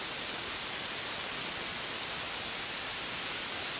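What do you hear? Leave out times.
Steady hiss.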